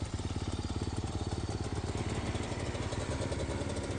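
Two-stroke snowmobile engine idling, a steady rapid putter, being warmed up before riding.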